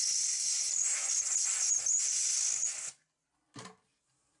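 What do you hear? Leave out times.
A few small clicks and knocks from handling a small metal lighter.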